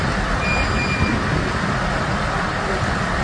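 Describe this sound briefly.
Large crawler crane's diesel engine running steadily with a low rumble as it holds a steel footbridge span on its hook.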